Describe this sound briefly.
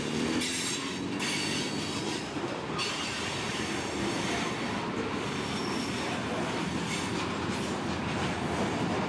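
Freight train of covered hopper cars rolling past close by, wheels clattering over the rail with a thin wheel squeal at times.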